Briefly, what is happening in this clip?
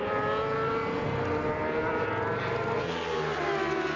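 A pack of superbike racing motorcycle engines revving hard through a corner. Several engine notes overlap, rising and falling in pitch over and over as the riders accelerate and shift.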